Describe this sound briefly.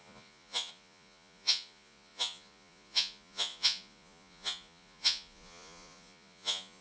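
Mirror mechanism of a partly disassembled Canon EOS 450D DSLR clicking as it is worked by hand: about a dozen short, sharp clicks at uneven intervals.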